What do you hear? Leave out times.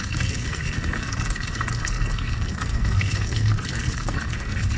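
Water running and trickling in a small garden stream, a steady splashing rush.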